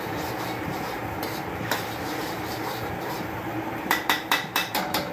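Steel ladle stirring and scraping thick gravy in an iron wok over a steady hiss, then about six quick metallic knocks of the ladle against the wok near the end.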